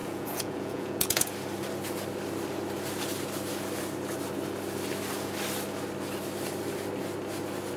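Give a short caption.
Fabric rustling and being handled, with scattered scissor snips and sharp clicks over a steady electric hum.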